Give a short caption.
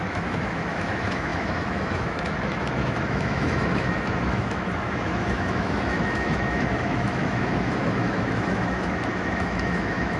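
Model train of double-stack container well cars rolling steadily along the layout track: a continuous rumble and clatter of small wheels on rail joints.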